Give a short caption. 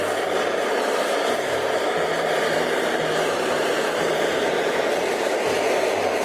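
A hand-held heating tool blowing steadily onto a fluxed steel scooter body panel, heating it for tinning.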